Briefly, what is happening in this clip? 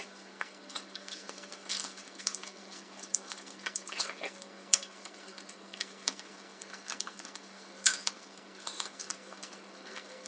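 Scattered light clicks, taps and rattles of a bicycle wheel with a wide tire being handled and fitted at the frame, with a few sharper knocks.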